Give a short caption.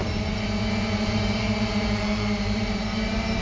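Quadcopter drone's electric motors and propellers buzzing close to the camera mounted on it, a steady pitched hum that shifts in pitch briefly now and then as the motors adjust.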